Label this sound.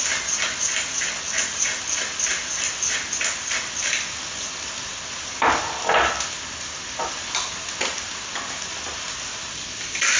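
spice grinder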